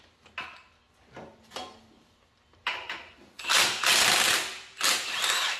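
Impact wrench running in short bursts, then in two longer, louder runs about three and a half and four and a half seconds in, backing off the nuts on the old mounting bolts on the applicator toolbar.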